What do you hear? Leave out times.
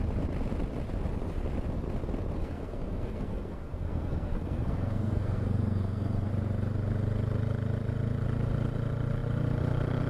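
Honda Rebel 500's parallel-twin engine running under way, with wind noise.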